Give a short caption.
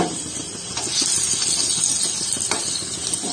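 An egg paratha frying in oil in a non-stick pan, with a faint sizzle and a few light knocks of a wooden spatula against the pan as the just-flipped paratha is pressed and turned.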